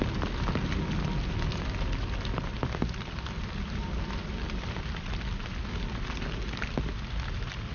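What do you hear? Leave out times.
Rain falling on an umbrella: a steady hiss with many scattered sharp taps from single larger drops.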